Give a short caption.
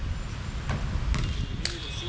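A basketball being dribbled on an outdoor hard court: sharp bounces at irregular intervals over a steady low rumble.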